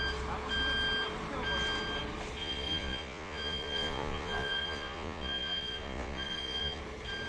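Vehicle reversing alarm, likely on a truck, beeping in an even rhythm of short beeps about once a second, over a low engine rumble.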